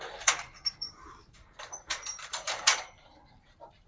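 Young pigs eating corn from a feed pan: irregular sharp crunches and clicks, busiest about two to three seconds in, with a couple of faint high squeaks.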